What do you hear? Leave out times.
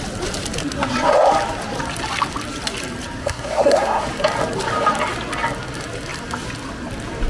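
Brown liquid sloshing in a large steel pot as it is stirred with a plastic spatula, with scattered light clicks and taps.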